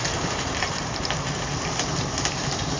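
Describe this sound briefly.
Fire burning mainly plastic and cardboard in a metal drum fire pit: faint, scattered small crackles and ticks over a low, steady rush.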